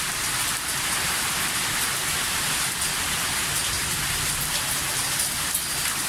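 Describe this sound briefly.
Heavy rain with hail pouring down outside: a steady, dense hiss of rain with faint, scattered small ticks of impacts.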